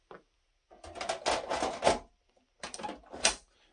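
Metal top cover of a Dell PowerEdge R730 server being set on the chassis and slid shut: rattling metal scrapes with a sharp clack about two seconds in and another near the end.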